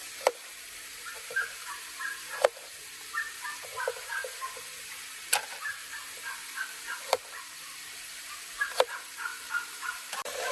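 Six sharp knocks or clicks, spread unevenly, as of cooking utensils being handled during meal preparation. Faint short high chirps run between them.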